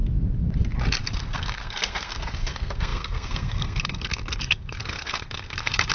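Wind rumbling on the microphone, with a dense, irregular crackling patter over it that thickens from about a second in.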